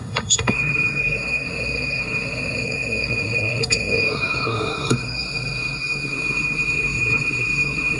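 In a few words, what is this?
3D printer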